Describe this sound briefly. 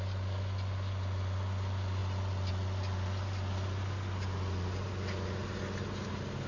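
John Deere 6175M tractor's six-cylinder diesel engine running steadily under load while ploughing.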